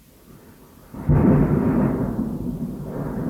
Sound effects > Natural elements and explosions
Thunder at night 01
nature, thunder-storm, storm, lightning, weather, rain, thunder, thunderstorm